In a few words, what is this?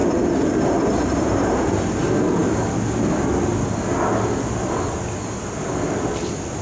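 rumble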